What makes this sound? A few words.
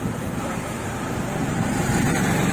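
passing vehicle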